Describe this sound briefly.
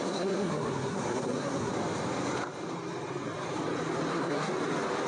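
Steady street traffic noise: a continuous hiss of road noise with motor vehicle engines humming up and down as they pass.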